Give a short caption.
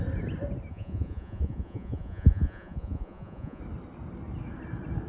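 Several birds chirping at sunrise.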